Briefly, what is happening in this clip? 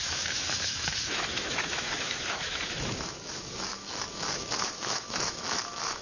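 Rapeseed being sifted through a bamboo sieve: a dense, rain-like hiss of small seeds pouring and pattering through the mesh.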